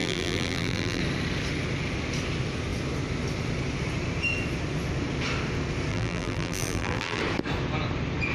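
Steady low rumble of a ferry's diesel engine, heard from on board, with a few short metallic knocks around seven seconds in.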